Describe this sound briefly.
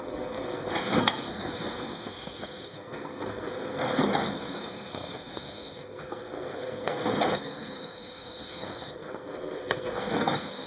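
Tomato weighing and bagging machinery running: a NEWTEC multihead weigher and an H-Tech bag-on-roll heat-seal bagger.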